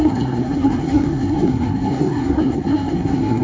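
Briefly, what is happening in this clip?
A boat's engine running steadily.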